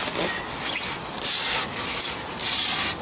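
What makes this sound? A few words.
rubbing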